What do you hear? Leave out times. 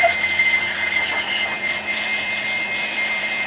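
Blower running steadily to dry a washed bicycle: a rush of air with a steady high whine.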